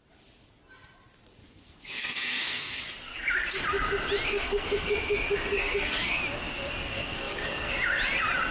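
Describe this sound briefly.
Outdoor ambience with small birds chirping again and again over a steady background hiss.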